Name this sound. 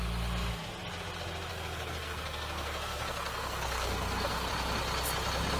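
truck engine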